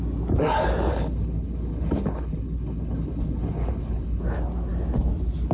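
Back joints cracking as the spine is rolled over a foam roller: one sharp pop about one and a half seconds in, the loudest sound, with a couple of smaller clicks near the end. A loud voiced breath out comes just before the pop.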